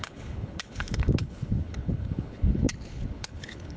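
Hammer tapping a steel chisel into mudstone: about half a dozen sharp taps, unevenly spaced, as a trench is cut around a fossil to lift it out.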